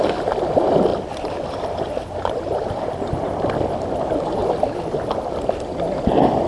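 Shallow flood water sloshing and splashing, swelling louder about half a second in and again near the end, with a few small knocks.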